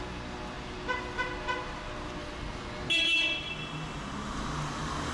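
A car horn gives one short toot about three seconds in, over steady street traffic noise. The traffic noise swells near the end as a vehicle approaches.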